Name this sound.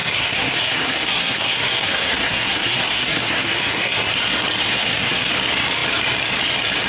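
motorcycle engine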